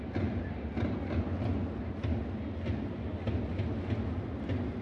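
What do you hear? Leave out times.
Japanese baseball outfield cheering section.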